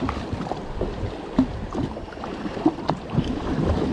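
Choppy waves slapping and splashing against the hull of a drifting jet ski, with irregular short knocks.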